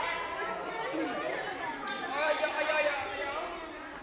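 Speech with background chatter from many people in a large hall; no other distinct sound stands out.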